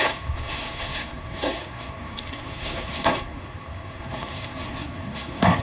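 Folded cotton towels being handled and set into a woven basket: soft cloth rustles with four brief knocks about a second and a half apart, the sharpest near the end.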